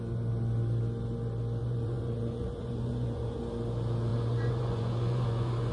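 Riding lawn mower engine running steadily under mowing load, a constant low hum.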